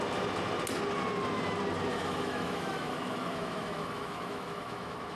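Martin lathe's electric motor finishing its run-up to speed, then a sharp click about half a second in as the emergency stop drops out the contactor, after which the motor and spindle drive coast down with a slowly falling whine that fades away.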